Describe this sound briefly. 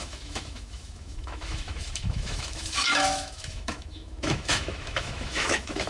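A small hand shovel digging soil out of a woven bulk bag and tipping it into terracotta pots: irregular scrapes, rustles and knocks.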